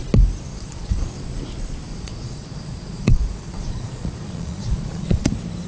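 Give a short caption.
Insects chirring steadily.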